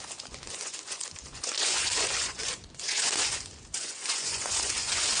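Plastic garment packaging crinkling and rustling as a folded suit is unwrapped and handled, in several bursts, loudest about halfway through.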